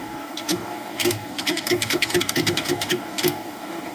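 Stepper motor driving the X axis of a CNC-converted X2 mini mill, jogged in small single steps: about a dozen short buzzing ticks at uneven spacing, each a tiny move of the table.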